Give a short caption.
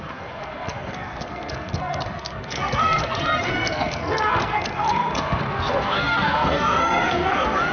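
Sports-wheelchair tyres squeaking on a hardwood gym floor during play.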